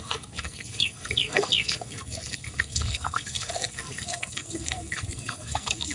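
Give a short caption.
Light, irregular splashing and dripping of muddy paddy water as a person wades and pushes rice seedlings into the flooded mud, with faint voices in the background.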